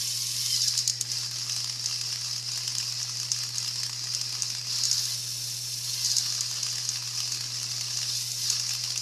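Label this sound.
toy gearbox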